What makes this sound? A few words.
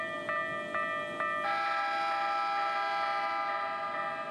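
level crossing bell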